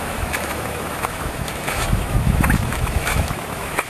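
Wind noise buffeting the camera's microphone, swelling in a stronger gust about halfway through, with a few light clicks.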